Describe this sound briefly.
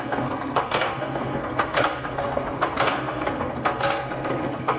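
Hasung hollow bead making machine running, forming a 5 mm metal tube into a chain of hollow beads.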